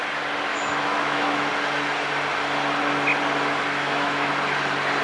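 A steady low mechanical hum, two held low tones that set in about half a second in, over a soft even hiss.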